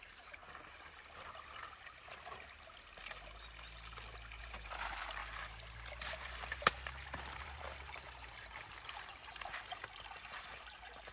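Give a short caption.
A small woodland stream trickling steadily.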